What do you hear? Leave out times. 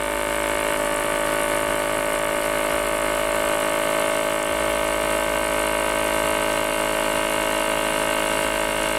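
Small electric vacuum pump running with a steady hum, pulling suction through a side-arm filter flask during vacuum filtration.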